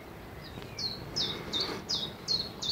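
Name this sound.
bird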